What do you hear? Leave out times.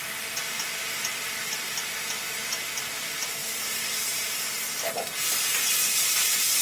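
CNC laser tube-cutting machine cutting steel tube: a steady hiss with a faint crackle.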